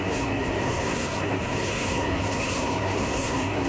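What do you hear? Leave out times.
Commercial dough mixer running steadily, its motor humming as the mixing arm churns flour and water in a steel bowl. Scattered light clicks.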